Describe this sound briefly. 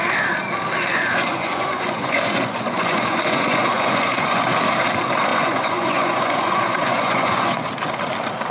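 A 1/8-scale Absima CR1.8 RC crawler's motor and drivetrain running as it climbs a gravel pile, its tyres crunching over loose stones.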